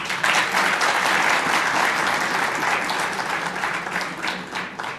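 Audience applauding: a burst of clapping that starts suddenly, holds for about four seconds and then fades out near the end.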